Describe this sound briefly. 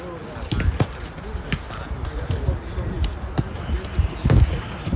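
Footballs being kicked and juggled on grass: a scatter of dull thuds of foot on ball.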